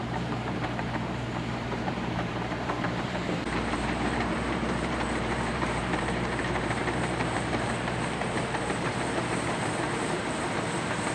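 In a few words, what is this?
road traffic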